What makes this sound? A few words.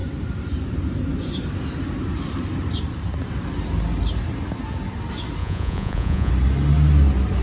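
traffic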